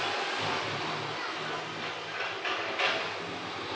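A passing vehicle: a steady noise that slowly fades, loud enough to stop speech.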